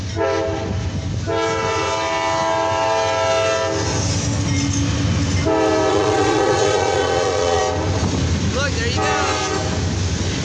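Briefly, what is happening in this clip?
Freight locomotive's air horn sounding several held blasts for the grade crossing, separated by short gaps, over the low rumble of the passing diesel train.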